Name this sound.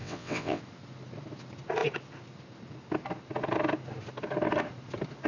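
metal parts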